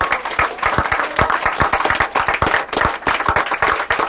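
Applause: a crowd clapping, with individual hand claps close by standing out sharply.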